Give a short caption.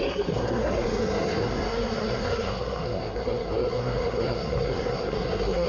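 Freestyle quadcopter's brushless motors and propellers whining. The pitch rises and falls with the throttle.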